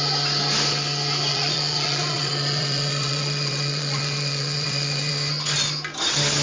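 Automatic packaging machine running: a steady mechanical hum with a high hiss from its feed bowl and weigher, which dips briefly about five and a half seconds in.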